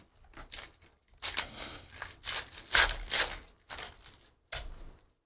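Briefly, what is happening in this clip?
Foil wrapper of a trading-card pack being torn open and crinkled.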